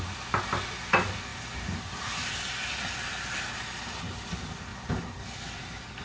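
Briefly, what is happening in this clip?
Chicken pieces and ginger sizzling in a little oil in a pot, stirred with a spatula that knocks against the pot a few times.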